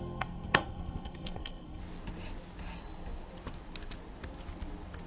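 Computer keyboard keys clicking irregularly as shortcuts such as Ctrl+Z and Ctrl+= are pressed: a dozen or so short, sharp clicks, one louder about half a second in.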